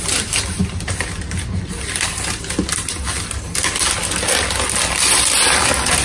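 Christmas wrapping paper crinkling and tearing as hands unwrap a flat present, in irregular rustles and short rips that get busier about three and a half seconds in.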